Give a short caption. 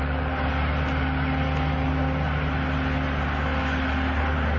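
An engine running steadily at a constant speed, an even low drone with no change in pitch.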